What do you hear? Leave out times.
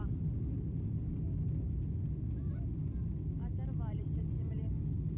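Jet airliner on its takeoff roll and climb-out, heard from inside the cabin: the engines at takeoff thrust give a loud, steady low rumble that starts abruptly and holds throughout, with faint voices above it.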